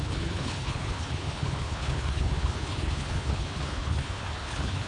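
Steady low rumble and rushing, churning water from a car ferry's propeller wash behind the stern as the ferry gets under way.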